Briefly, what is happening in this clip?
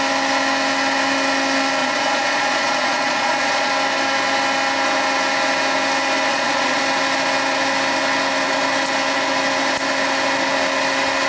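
Hot-air popcorn popper's fan motor and heater running, a steady whirring with a constant whine, blowing hot air through the red popcorn kernels as they heat up.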